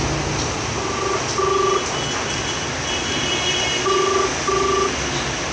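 Telephone ringing tone heard down the line: two British-style double rings, each a pair of short beeps, about three seconds apart, over a faint hiss. It is the call ringing out before it is answered.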